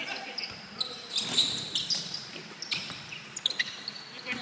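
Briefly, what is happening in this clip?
A basketball being dribbled and bouncing on a wooden gym floor during a game, heard as scattered sharp bounces, with players' voices calling out in a large hall.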